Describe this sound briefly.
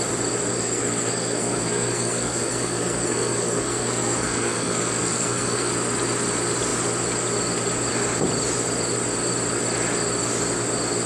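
A steady insect chorus, a continuous high trill over a low steady hum, with a few brief faint knocks.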